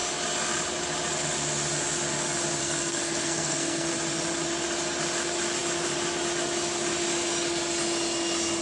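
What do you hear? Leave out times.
Makita MLT100 table saw running with a steady motor whine while ripping a long softwood structural board lengthwise, the board fed slowly through the spinning blade.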